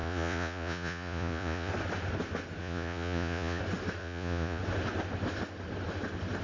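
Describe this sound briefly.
Wheels of a moving passenger train rolling on the rails, heard from a carriage window: a steady rumble with the clickety-clack of wheels over rail joints.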